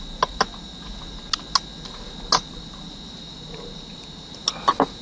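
Scattered computer keyboard keystrokes: a quick run of four taps at the start, a few single taps after, and three more near the end, over a faint steady high-pitched whine.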